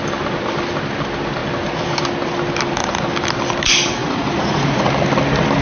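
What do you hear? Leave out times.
Electrolysis cells of a 354-plate HHO generator at full output, gas bubbling and fizzing steadily through water in a clear tank, over a faint steady hum.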